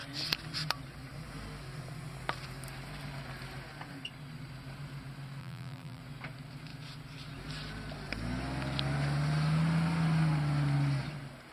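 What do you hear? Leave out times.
Engine of a lifted Jeep on large mud tyres running at low revs as it crawls through water.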